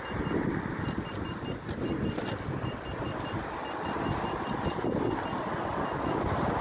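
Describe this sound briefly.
Electric unicycle beeping: short high beeps repeating in uneven groups, steadily, while it rides. Under them is rough wind noise and passing traffic.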